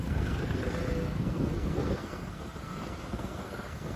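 Loud low rumble of wind buffeting and rubbing on the microphone of a handheld camera on a moving motorcycle. The rumble eases about two seconds in.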